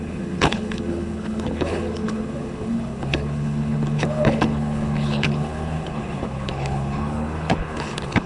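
Handling noise from a small handheld camera: sharp clicks and knocks from fingers on the camera body over a faint steady low hum, the loudest knock about half a second in.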